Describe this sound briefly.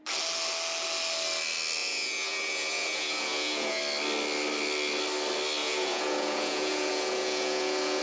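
DeWalt XR cordless jigsaw running steadily as its blade cuts a curve through a 2x6 board.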